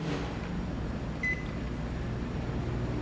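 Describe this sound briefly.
Steady low drone of a car ferry's engines heard from inside the ship. A few sharp clicks sound over it.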